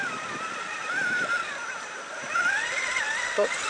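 Brushless electric motor of a Traxxas Summit RC truck whining, its pitch rising and falling with the throttle as it crawls through a stream, over a steady hiss of water. A brief sharp sound comes near the end.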